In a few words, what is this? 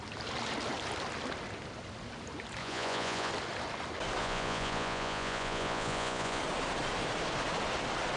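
ocean waves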